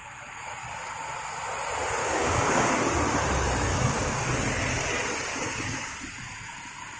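Mitsubishi Colt Diesel dump truck driving past close by: its diesel engine rumble and tyre noise swell over a few seconds, peak in the middle, and fade away, over the hiss of other passing traffic.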